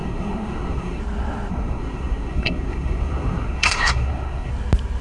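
A short camera-shutter sound from the DJI RC controller as it takes a 48-megapixel photo, about four seconds in, followed by a single sharp click, over a faint steady hum.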